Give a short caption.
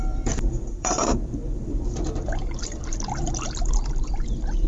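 Curd and water being mixed by hand in a bowl, with wet swishing and small splashes.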